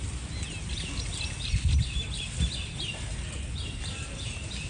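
Birds chirping in a quick series of short, high calls over a steady low rumble, with a couple of dull bumps about two seconds in.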